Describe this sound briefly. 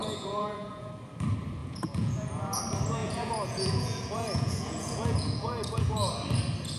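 Basketball game on a hardwood gym floor: the ball bouncing, sneakers squeaking in short chirps, and indistinct players' voices, all echoing in a large gymnasium.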